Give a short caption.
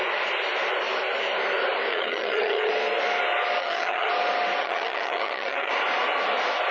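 Twin-engine jet airliner's engines spooling up to takeoff power as it rolls down the runway.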